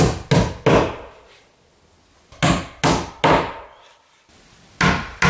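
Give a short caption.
Claw hammer driving nails into wooden gable-end cladding boards.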